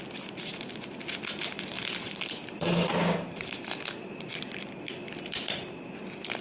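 White wrapping paper crinkling and rustling as hands unwrap a small accessory. A louder burst of crumpling comes about two and a half seconds in, and a couple of sharp clicks follow near the end.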